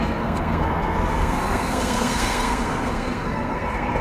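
A steady, rushing background rumble with no clear pitch or beat, holding at an even level throughout.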